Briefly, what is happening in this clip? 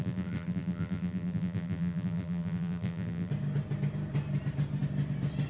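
Yamaha RX-King motorcycle's two-stroke single-cylinder engine idling steadily.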